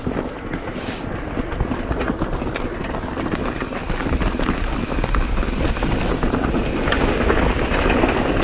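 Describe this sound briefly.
Mountain e-bike riding over a rough trail: steady tyre and rolling noise with frequent clatter and knocks from the bike over bumps, swelling and easing as the terrain changes.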